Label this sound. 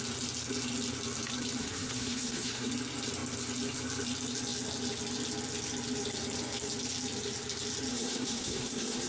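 faucet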